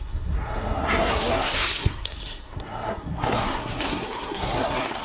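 Propeller of a 3 kW electric outboard churning and splashing water in a barrel, with a faint motor whine. The churning swells, drops away about halfway through and swells again: the motor only goes up to a certain point before falling back, the power fault the owner is testing for.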